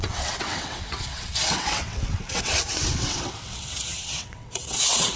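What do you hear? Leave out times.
A hoe scraping through wet concrete mix and gravel in a round cement mixing basin, hand-mixing concrete.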